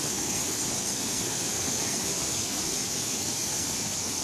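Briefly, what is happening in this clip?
Floodwater released through a river barrage's gates, rushing and churning below the weir in a loud, steady wash of noise.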